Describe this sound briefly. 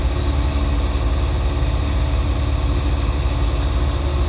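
Cessna 172's piston engine and propeller running steadily in flight, heard inside the cabin as a loud, constant drone.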